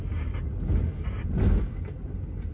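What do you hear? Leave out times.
Steady low rumble of road and engine noise heard from inside the cabin of an old Nissan car driving along.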